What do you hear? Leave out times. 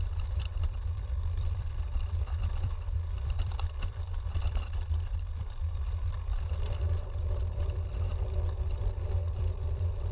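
Cyclocross bike riding fast over bumpy grass, heard from a handlebar-mounted camera: a steady low rumble of wind and vibration with scattered clicks and knocks from the bike.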